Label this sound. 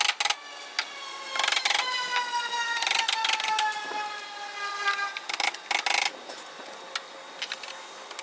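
hammer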